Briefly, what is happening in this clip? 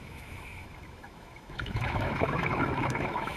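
A scuba diver's regulator breathing underwater.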